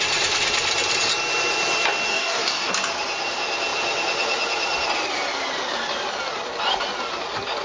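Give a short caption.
Powered drain snake running steadily with a fast even whirr while its cable clears a clogged kitchen drain line.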